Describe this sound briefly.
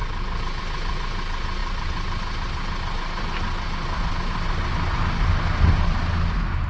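A 2013 Audi A4 running as it pulls into a driveway, stops and idles.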